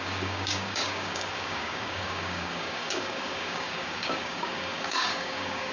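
Metal tongs clinking and knocking against a stainless steel pot while pork hocks are moved around inside it: several scattered sharp clicks, the loudest about five seconds in, with a brief metallic ring.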